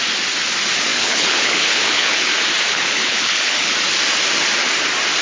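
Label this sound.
surf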